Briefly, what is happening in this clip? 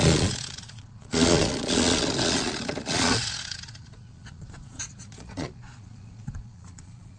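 Electric fillet knife running in bursts as it cuts crappie fillets. There are short runs early on.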